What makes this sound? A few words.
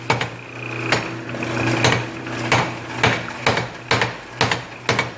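power hammer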